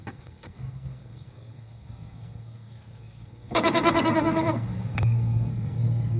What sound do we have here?
Sound effects > Animals
Goats - Soft Bleat, Close Perspective
Recorded with an LG Stylus 2022.